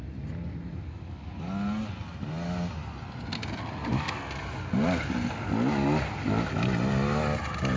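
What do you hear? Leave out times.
Several off-road dirt bikes riding past on a dirt track, their engines revving up and down as they accelerate and ease off.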